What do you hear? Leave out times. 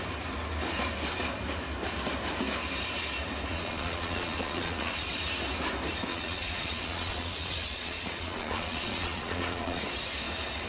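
Freight train of covered hopper wagons rolling past, wheels clattering over rail joints in a steady run of clicks.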